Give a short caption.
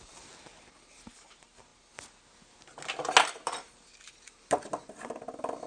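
Clinks and rattles of small metal tools and parts being handled on a workbench. They come in three short clusters.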